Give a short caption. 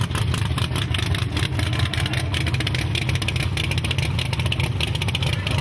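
A Chevy II Nova drag car's engine running loud and steady at a lumpy idle as it rolls to the line.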